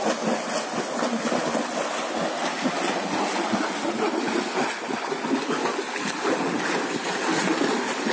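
Several swimmers splashing across a pool, arms and kicking feet beating the water: a steady wash of splashing with many small slaps.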